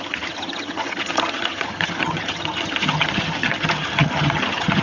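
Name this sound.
bicycle tyres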